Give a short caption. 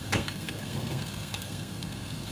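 Sliced onions and thinly sliced raw meat sizzling steadily in a hot frying pan as the meat is tipped in, with a few light clicks along the way.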